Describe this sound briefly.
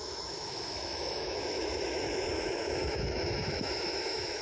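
Gauge 1 live-steam model locomotive passing close by.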